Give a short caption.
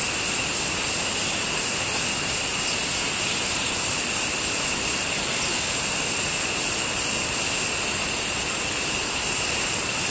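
Steady, high-pitched chorus of insects, a continuous shrill hiss with a fainter, lower steady whine beneath it.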